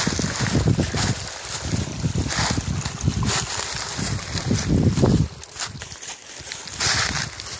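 Footsteps crunching through dry fallen leaves at an uneven pace, with low wind buffeting on the microphone.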